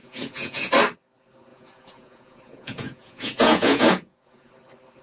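Drill driving wood screws into a plywood boat hull panel: two short runs, about a second apart, the second a little longer than the first.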